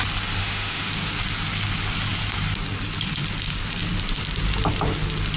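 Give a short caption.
Shrimp-topped egg batter fritters frying in hot soybean oil: a steady sizzle with scattered pops and crackles.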